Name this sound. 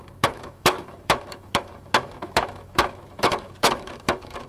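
mixing bowl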